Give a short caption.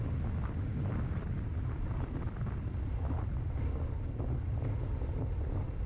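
Motorcycle riding along at a steady speed, its engine running under a heavy low rumble of wind on a bike-mounted microphone.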